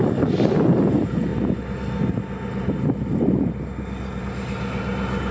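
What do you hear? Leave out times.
Diesel locomotive engines running with a steady low hum.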